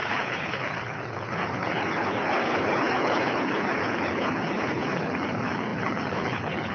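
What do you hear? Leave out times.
Lance missile launching: a sudden loud rumbling roar that runs on steadily as the blast rumble of a nuclear explosion.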